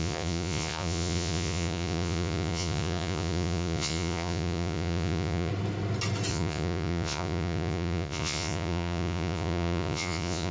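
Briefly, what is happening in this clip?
Spatula stirring and tossing chopped chayote, long beans and krecek in a stainless steel wok, with scrapes and knocks against the pan at irregular moments. A steady low hum runs underneath throughout.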